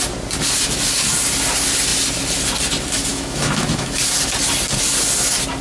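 A sheet of origami paper rustling and rubbing against a tabletop as hands fold it and press its creases flat, in irregular scratchy swishes with a few louder strokes.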